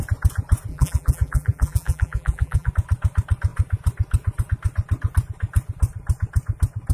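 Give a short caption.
Two-wheel hand tractor's single-cylinder diesel engine running steadily under load as it pulls a plough through dry soil, a fast even train of firing pulses.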